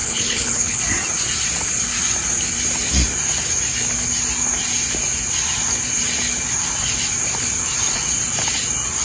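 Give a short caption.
Crickets chirping steadily in a high, continuous trill.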